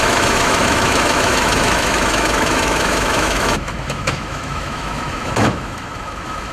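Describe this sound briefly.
A 1980 car's LPG-fuelled engine idling steadily, heard close up under the open bonnet with a home-built add-on feeding air into the intake.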